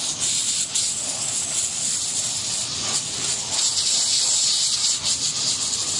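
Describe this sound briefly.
Steady hiss of a jet of water spraying against a Carlyle 06E compressor's cast body, rinsing off coil cleaner.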